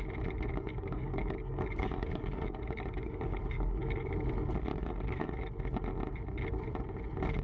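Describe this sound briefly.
TEM2 diesel shunting locomotive running steadily under way, its engine a loud, even rumble with many faint ticks and crackles over it.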